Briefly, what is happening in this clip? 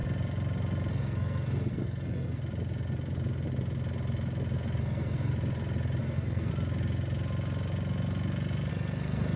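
A motor vehicle's engine running steadily on the move.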